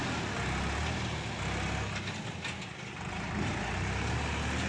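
Sonalika DI-50 tractor's diesel engine running steadily as it pulls a trailer through soft sand, with a few short rattles and a slight dip in engine level about halfway through.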